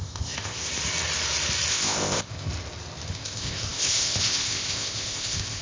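Dosa batter sizzling on a hot cast-iron tawa as it is poured and spread in circles with the back of a ladle. The sizzle starts about half a second in, over a steady low rumble.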